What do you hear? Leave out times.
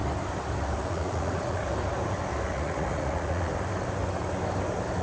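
Distant helicopter, its rotor beating steadily.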